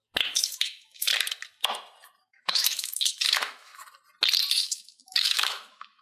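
Mesh-covered squishy stress ball squeezed by hand about six times in a row, each squeeze a short, loud, noisy squish.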